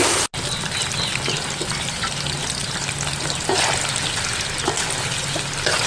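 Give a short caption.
Spiders deep-frying in hot oil in a metal wok, the oil sizzling steadily, while a metal slotted skimmer stirs them and clicks against the pan.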